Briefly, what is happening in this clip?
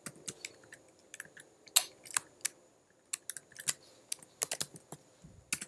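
Typing on a computer keyboard: irregular keystrokes at an uneven pace.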